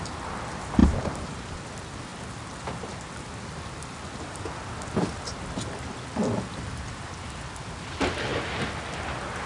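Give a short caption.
Steady rain falling on pavement, with a few sharp knocks.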